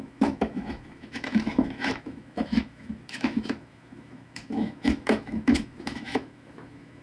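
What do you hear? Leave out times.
A rag wrapped over a tool scraping and clicking in the plastic vent slots on the back of an old GE clock radio's cabinet, in irregular strokes.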